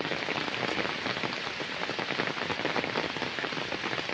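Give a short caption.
Heavy rain pouring steadily onto flooded ground and puddles, a dense patter of countless drops.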